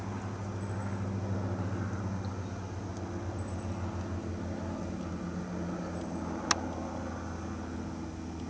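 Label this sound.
aircraft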